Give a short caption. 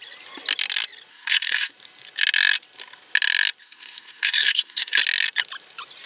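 Hammer driving small nails into a furniture panel: a long, irregular run of sharp metallic strikes, some with a short ring.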